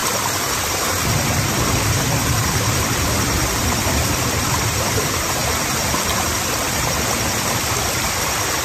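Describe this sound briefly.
Waterfall running down a rock face: a steady rush of water.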